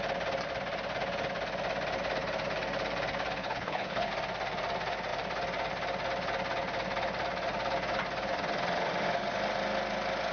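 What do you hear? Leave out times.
Engine of a small crane truck (Tadano Super Z250 loader crane) running at idle with a steady mechanical hum.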